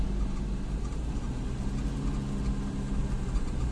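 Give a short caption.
A car driving on the road, heard from inside the cabin: a steady engine and tyre rumble.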